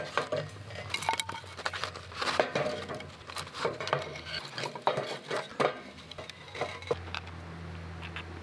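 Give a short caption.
Split firewood sticks being laid into a steel-mesh fire pit: a string of irregular wooden clacks and knocks, with clinks where the wood strikes the metal frame.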